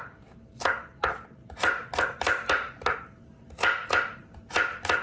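Kitchen knife slicing garlic cloves on a wooden cutting board: about fourteen sharp knocks of the blade on the board, coming unevenly in quick runs of two to four.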